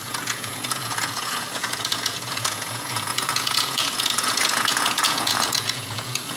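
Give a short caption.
Several HEXBUG Nano Nitro vibration-powered micro robots running over a plastic habitat: a steady mechanical buzz from their vibration motors with a dense, irregular clatter of small clicks as they skitter and knock against the plastic walls.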